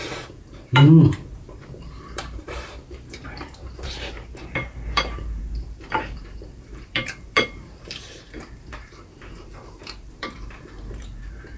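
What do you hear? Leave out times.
Spoons and chopsticks clinking and scraping against ceramic bowls of fried rice while eating, with scattered short clicks.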